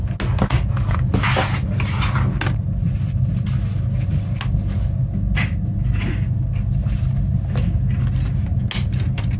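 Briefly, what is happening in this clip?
Plastic shrink-wrap on a CD case being torn and peeled off.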